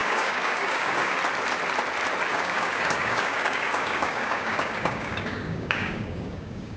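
Audience applause, dense clapping that thins out and dies away over the last few seconds. A single sharp knock sounds near the end as the clapping fades.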